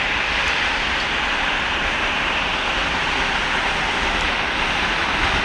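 A pair of ChS2T six-axle DC electric locomotives passing with a train, giving a steady rushing noise. One sharp knock comes near the end.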